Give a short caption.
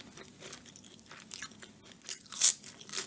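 Close-miked biting and chewing of flaky pastry tarts: the crust crunches and crackles with each bite, with chewing in between.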